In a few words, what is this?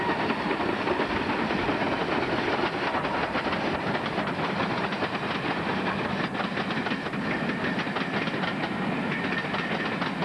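steam train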